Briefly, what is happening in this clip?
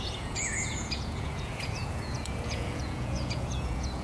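Outdoor background: a steady low rumble with small birds chirping on and off throughout.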